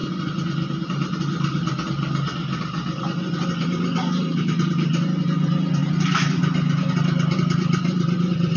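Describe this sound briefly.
Yamaha BWS 100 two-stroke scooter engine running at idle through an aftermarket power pipe (expansion-chamber exhaust).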